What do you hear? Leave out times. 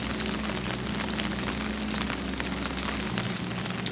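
Steady rain falling, with many individual drops ticking close by, over a low steady hum that swells and fades.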